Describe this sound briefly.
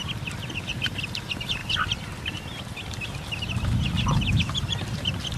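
A hen clucking while her chicks peep continuously, with scattered clicks and taps from beaks and muzzles feeding at a metal plate.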